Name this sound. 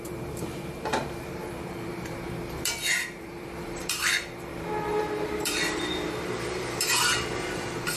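kitchen utensil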